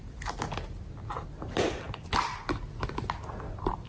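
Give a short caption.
Hands stretching and squeezing glittery slime: irregular sticky crackles, pops and clicks with louder clusters now and then.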